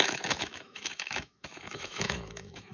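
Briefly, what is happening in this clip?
Foil wrapper of a Magic: The Gathering draft booster pack being torn open and crinkled by hand, in quick crackly bursts.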